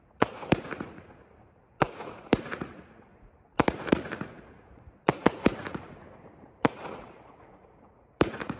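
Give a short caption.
A 36-shot, 200 gram consumer firework cake (Great Grizzly Battle of Colors) firing shot after shot.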